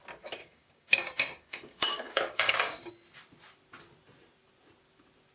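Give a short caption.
Metal clinks and clatters from hand work at a small metal lathe: cast wheels, calipers and tools being handled and set down on the steel cross-slide and chuck. They come in irregular bunches of sharp knocks.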